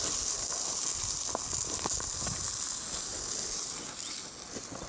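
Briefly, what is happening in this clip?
Hare meat sizzling in a frying pan just taken off the coals.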